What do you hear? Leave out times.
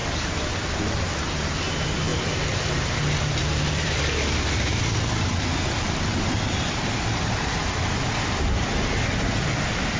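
Steady rain on a wet street, with cars and motorbikes driving past, their engines humming and their tyres hissing through the water. Three louder tyre swishes stand out.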